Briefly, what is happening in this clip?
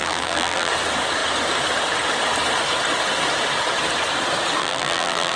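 Shallow river water flowing, a steady rushing babble, with a low rumble underneath that comes and goes.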